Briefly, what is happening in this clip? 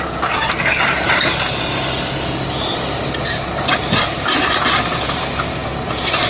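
Diesel engine of a crawler excavator running steadily as it lifts and swings pine logs.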